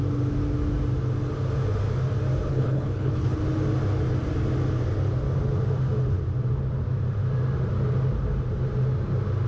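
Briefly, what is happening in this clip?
BMW 325 E36 race car's straight-six engine running steadily at speed, heard from inside the cabin as a loud, even low drone mixed with road and wind noise.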